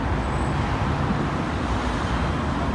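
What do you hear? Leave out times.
Steady city street traffic noise.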